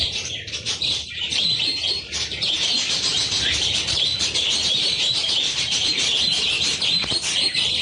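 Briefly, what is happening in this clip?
A colony of budgerigars chattering and warbling together, a dense, continuous mass of high chirps with a few brief lulls.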